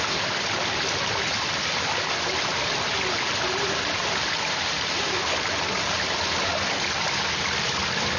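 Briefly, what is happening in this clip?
Small waterfall and stream running over rocks: a steady rush and splash of water.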